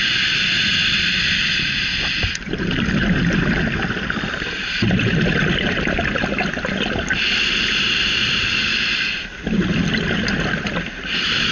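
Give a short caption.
Scuba diver breathing through a regulator underwater.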